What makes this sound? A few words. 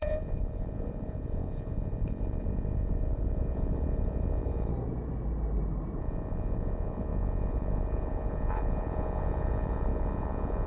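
car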